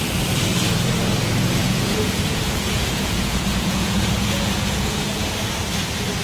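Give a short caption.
Steady rushing noise with a low, even hum underneath.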